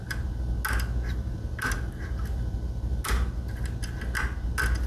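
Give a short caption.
Small, irregular metallic clicks and ticks of a thin lock pick and tension wrench working the pins of a Medeco lock cylinder.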